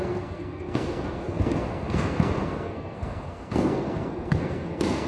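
Padded sparring swords striking round shields and padded armour: a string of dull thuds and knocks, a few of them louder, echoing in a large stone hall, with voices talking in the background.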